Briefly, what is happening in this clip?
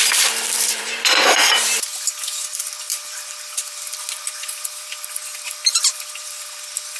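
Plates and cutlery clinking and scraping as a meal is handled at a table, in several dense stretches.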